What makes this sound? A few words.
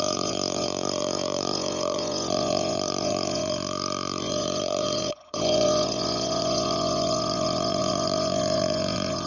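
burp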